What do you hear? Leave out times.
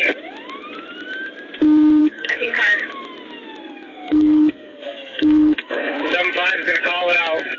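Police car siren on a slow wail.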